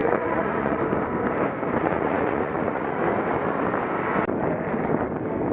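Steady rush of wind on the microphone and road noise from riding a bicycle in traffic, with a sudden break about four seconds in.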